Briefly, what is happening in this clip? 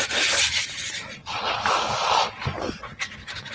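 Dry cement powder rubbed by hand and shaken through a plastic sieve.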